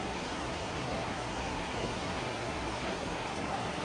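Steady rush of water pouring over the spillway rapids.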